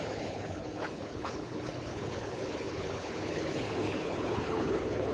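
Steady street noise with a low engine-like hum running under it and a few faint clicks.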